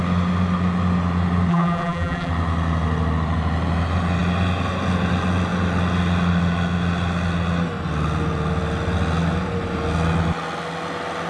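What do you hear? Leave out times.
Kubota M6040SU tractor's four-cylinder diesel engine running steadily under load as it pulls a trailer of rice sacks through mud.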